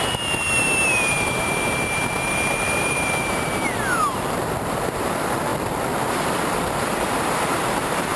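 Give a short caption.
Wind rushing over an onboard camera on an HK Bixler RC glider in flight, with the whine of its electric motor. The whine slides slowly lower in pitch.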